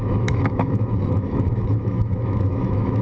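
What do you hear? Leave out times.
Steady, loud rumble of wind and road vibration picked up by a GoPro riding in its housing on a bicycle's handlebars while pedalling along a paved path.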